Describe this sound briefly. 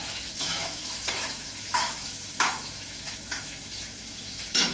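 Food frying in a pan with a steady sizzle while it is stirred, the utensil clicking and scraping irregularly against the pan.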